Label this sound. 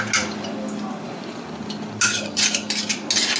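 knife on shell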